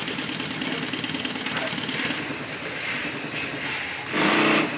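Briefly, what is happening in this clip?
Industrial sewing machine stitching nylon webbing onto a fabric bag panel. It runs at a steady pace.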